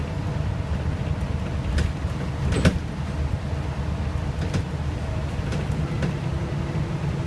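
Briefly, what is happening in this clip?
Scania L94UA articulated bus heard from inside the cabin on the move: its diesel engine runs with a steady low drone, and the engine note rises and falls with speed. Body rattles run throughout, with two sharp knocks.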